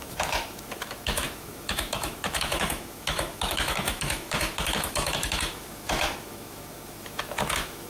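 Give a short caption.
Typing on a computer keyboard.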